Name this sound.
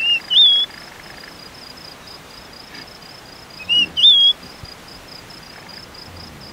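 bird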